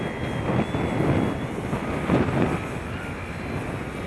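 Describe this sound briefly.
Dynam Pitts RC biplane's electric motor and propeller whining as it flies low and comes in to land.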